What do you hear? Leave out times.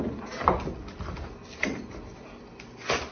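A small plastic action figure handled and worked between the fingers: irregular little clicks, taps and rubs.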